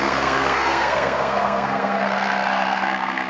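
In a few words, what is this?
ultralight aircraft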